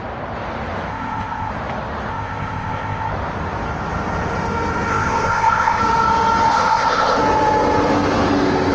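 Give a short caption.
Loaded coal train passing behind diesel-electric locomotives.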